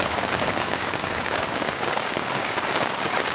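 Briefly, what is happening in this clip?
Rain pattering on the fly of a North Face Triarch backpacking tent, heard from inside, with gusts of wind.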